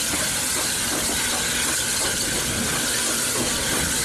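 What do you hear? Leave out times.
Austerity 0-6-0 saddle tank steam locomotive getting a train under way, heard from the carriage behind it: a steady hiss of steam.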